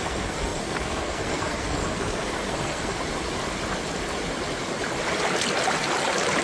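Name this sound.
stream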